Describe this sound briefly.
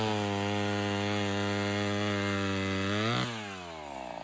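Ported Homelite two-stroke chainsaw cutting through a log under load.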